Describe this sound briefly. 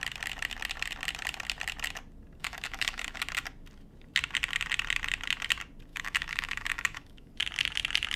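Typing on a GHS.RAR mechanical keyboard with lubed, broken-in Cherry Hyperglide MX Black linear switches, GMK keycaps and a full aluminium plate. Rapid keystrokes come in bursts with short pauses between them.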